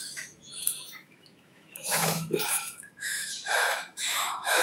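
Hard, irregular breathing of a tired athlete: a run of short gasps with brief pauses between them.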